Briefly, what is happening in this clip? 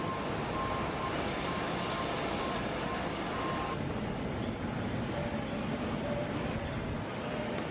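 Steady jet-aircraft engine and ramp noise at an airport apron.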